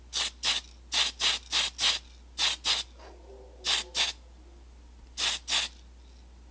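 Tamiya white primer being sprayed onto a small brass part in about a dozen short hissing bursts, mostly in pairs.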